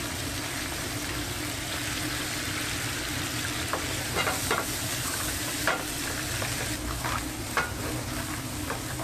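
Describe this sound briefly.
Seafood, including lobster, mussels, squid and scallops, sizzling as it stir-fries in a pan over a high gas flame. Metal tongs click and scrape against the pan again and again as the pieces are turned.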